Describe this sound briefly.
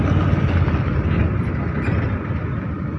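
Steady engine and road noise of heavy trucks and other vehicles on a rough dirt road.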